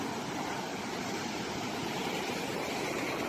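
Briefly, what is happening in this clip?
Rough surf breaking and washing up a sandy beach, a steady rushing of waves, with wind blowing on the microphone.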